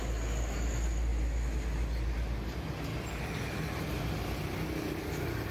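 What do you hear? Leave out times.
Heavy diesel trucks and motorbikes passing on a road, a continuous traffic sound of engines and tyres with a deep low rumble.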